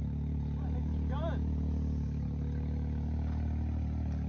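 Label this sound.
UTV engine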